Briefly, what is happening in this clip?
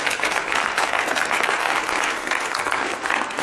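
Applause from a large crowd, a dense, steady clatter of many hands clapping.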